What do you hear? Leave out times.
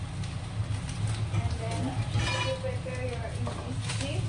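Cooked rice sizzling in hot oil in a wok, with a spatula scraping and knocking against the pan as it is stirred. A steady low hum runs underneath.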